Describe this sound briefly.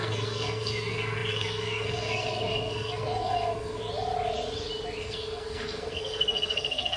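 Several birds chirping and calling.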